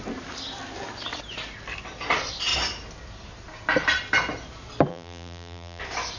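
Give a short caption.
Metal spoon clinking and scraping against glass dessert cups and a cut-glass dish as crushed biscuit crumbs are scooped and spooned in, in many short, irregular clinks.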